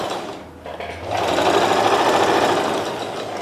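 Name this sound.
sewing machine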